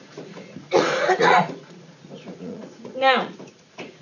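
A person coughing about a second in, a harsh burst with two peaks close together. A brief voiced sound with a falling pitch follows near the end.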